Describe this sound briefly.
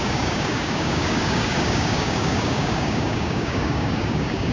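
Sea surf breaking and washing onto a pebble beach: a steady rush of waves that swells a little now and then.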